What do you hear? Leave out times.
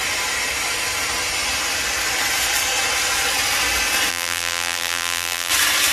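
Dreame T20 cordless stick vacuum starting up.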